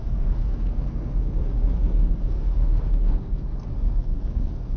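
Steady low rumble of engine and road noise heard inside the cabin of a moving car.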